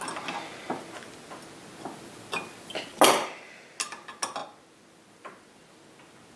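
Hand wrench clinking and clicking on a pair of nuts double-nutted on a new cylinder head stud as the stud is snugged into the cylinder. The metal clicks are scattered, with the loudest about halfway through and a few quick ones right after.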